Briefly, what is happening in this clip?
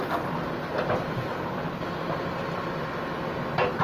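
JCB backhoe loader's diesel engine running steadily, with the rear bucket crunching and knocking against brick rubble and stones a few times.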